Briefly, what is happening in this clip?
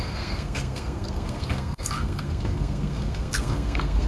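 A person chewing a mouthful of Bircher muesli (soaked oats with fruit, nuts and seeds). The chewing is faint, with scattered small clicks.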